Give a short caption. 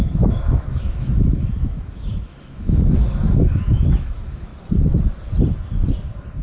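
Outdoor ambience of small birds chirping now and then, over low, uneven gusts of wind noise on the microphone that swell and fade several times.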